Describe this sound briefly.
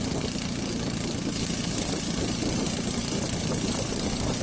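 Boat engine running steadily at speed, with wind and water rushing past.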